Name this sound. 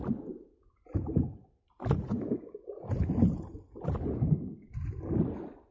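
boat hull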